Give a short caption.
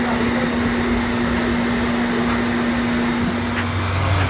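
Steady hum and hiss of workshop machinery or a fan.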